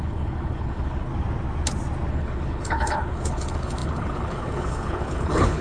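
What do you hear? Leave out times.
DAF XF106's PACCAR MX-13 510 hp straight-six diesel idling steadily.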